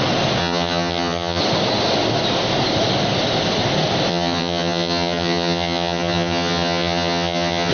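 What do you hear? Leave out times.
Steady machine din of a running bottled-water production line: conveyors and filling machinery making a constant, even noise that does not let up.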